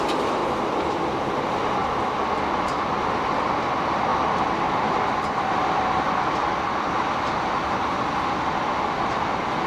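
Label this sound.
train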